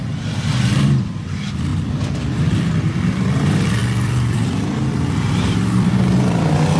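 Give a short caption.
Several modified off-road 4x4 trucks revving hard as they drive through deep mud. Their engine notes rise and fall over and over and overlap one another.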